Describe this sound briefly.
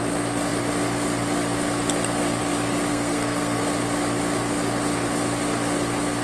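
Electric fan running with a steady whirring hum and a constant low drone.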